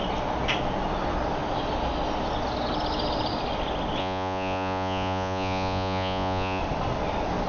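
Steady low outdoor rumble with birds chirping faintly over it through the middle.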